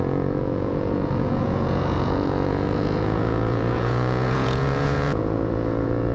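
A small motorcycle's engine running under way, its pitch rising slowly as it speeds up, over wind and tyre noise on a wet road. The sound changes abruptly about five seconds in, then the engine carries on steadily.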